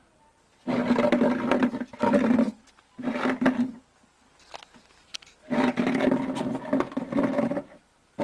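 A loud, low-pitched voice-like call repeated in about five bursts of one to two seconds each, with short silent gaps between them.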